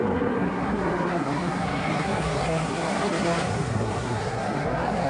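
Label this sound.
helicopter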